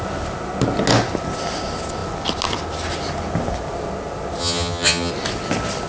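Several short sharp clicks and taps of small metal hand tools being handled, the loudest a little over half a second in, over quiet room tone.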